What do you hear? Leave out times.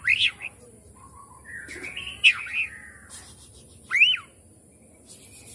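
Oriental magpie-robin singing: a varied string of chattering notes and sharp whistles that sweep up and down.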